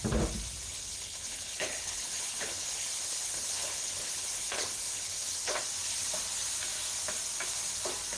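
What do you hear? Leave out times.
Diced onion and garlic sizzling in hot oil in a stainless steel frying pan. A wooden spoon scrapes and clicks against the pan as the food is stirred.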